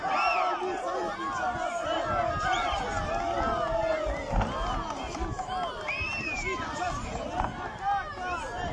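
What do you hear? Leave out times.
Crowd of spectators shouting and cheering, many men's voices overlapping throughout.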